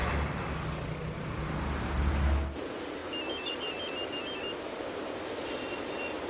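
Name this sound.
car interior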